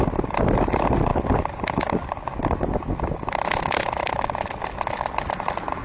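Bicycle being ridden on a road: wind noise on a handlebar-mounted camera's microphone, with a dense rattle from the bike and mount over the road surface, strongest about three and a half seconds in.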